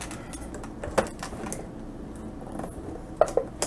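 Light, scattered plastic clicks and ticks as a clear plastic clamshell package is handled and scissors are worked at the tape sealing it, with a few sharper snaps near the end.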